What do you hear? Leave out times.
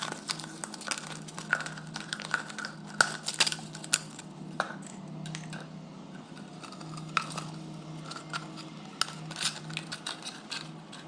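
Thin plastic bottles being handled: irregular clicks, taps and crinkles, some sharper than others, over a steady low hum.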